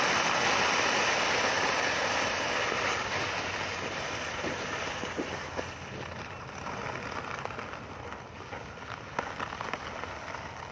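A plastic sled scraping and hissing as it slides over icy, crusted snow, fading steadily as it moves farther away. A few faint ticks sound near the end.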